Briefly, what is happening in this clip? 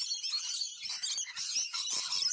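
A large feeding flock of rainbow lorikeets screeching and chattering without a break, a dense, high-pitched din of many overlapping calls.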